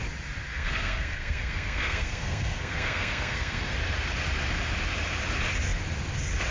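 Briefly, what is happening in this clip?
Wind rushing over a GoPro's microphone during a parachute descent under canopy.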